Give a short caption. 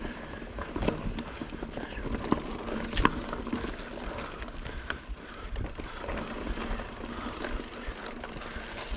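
Rockrider XC900S mountain bike ridden over rough, rocky ground: a steady rumble of rolling noise, broken by repeated sharp knocks and rattles as the bike hits bumps.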